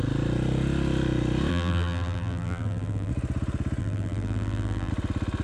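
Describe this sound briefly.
Enduro motorcycle engine running at low, steady revs.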